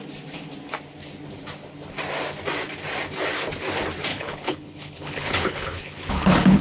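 Cardboard rubbing and scraping as a large refrigerator carton is handled and its plastic packing straps are cut away, then two loud low thumps about six and a half seconds in as the carton is pushed and tilted.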